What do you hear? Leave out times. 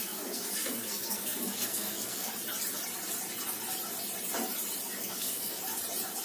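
Water running steadily from a tap while something is rinsed by hand under it, with a few faint knocks.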